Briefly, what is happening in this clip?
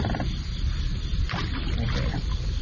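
Clicks and rattles of a baitcasting rod and reel being handled.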